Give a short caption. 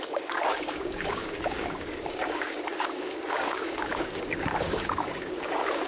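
Kayak paddle strokes: the blade dipping and splashing in calm water, stroke after stroke in an uneven rhythm.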